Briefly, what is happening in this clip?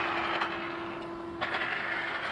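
Steady construction-site machinery noise: a constant hum under a broad rushing din that jumps up and down in level a few times.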